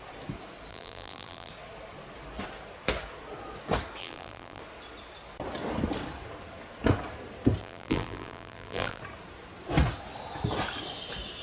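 Footsteps of a hiker in boots crossing rocks, loose stones and patches of snow: irregular crunches and knocks, spaced unevenly as he picks his way over boulders, with the loudest step about two and a half seconds in.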